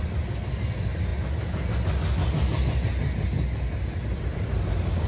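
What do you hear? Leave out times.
Coal hopper cars of a freight train rolling past close by: a loud, steady rumble of steel wheels on the rails with a running clatter of wheel clacks.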